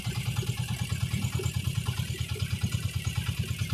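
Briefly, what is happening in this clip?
Inboard engine of a motorized outrigger boat (bangka) running under way, a rapid low pulsing throb that eases off briefly a few times, over the hiss of water and wind.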